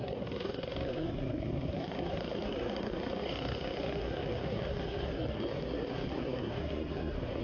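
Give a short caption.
Sodi RT8 rental kart's four-stroke engine, recorded onboard, its pitch rising and falling again and again as the driver accelerates out of corners and lifts into them.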